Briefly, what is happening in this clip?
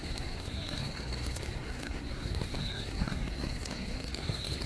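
Wood campfire burning with irregular sharp crackles and pops.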